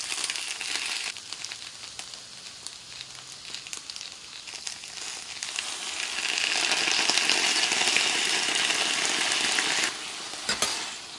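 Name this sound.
griddle frying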